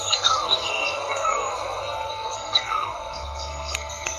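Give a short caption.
A steady rushing hiss, broken by two short dropouts.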